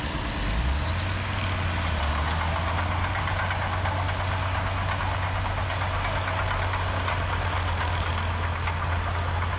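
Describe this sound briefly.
Heavy diesel engine of earthmoving machinery running steadily under load.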